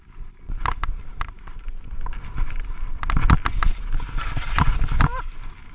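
Skis sliding and turning through fresh snow, heard from the skier's own camera. There is a rush of snow with scattered knocks and clicks from the skis and poles, loudest between about three and five seconds in.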